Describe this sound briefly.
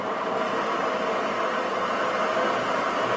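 Inventor Epic BG62 bagged vacuum cleaner running.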